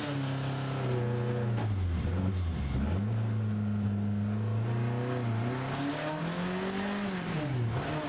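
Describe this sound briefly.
Alfa Romeo 1750 GTV's twin-cam four-cylinder engine racing, heard from inside the cabin.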